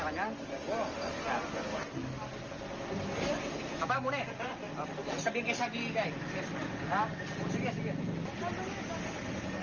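Men talking over a steady low hum of engines running in the background.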